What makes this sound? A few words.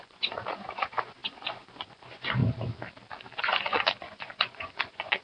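bandage wrappers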